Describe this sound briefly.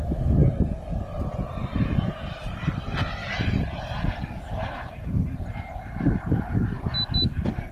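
Radio-controlled T-45 Hawk model jet's engine whining and spooling up.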